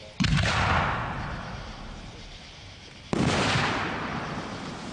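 Two aerial firework bursts, about three seconds apart. Each is a sudden sharp bang followed by a long echoing fade.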